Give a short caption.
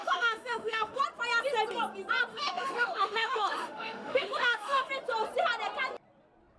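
Several women shouting and talking over one another.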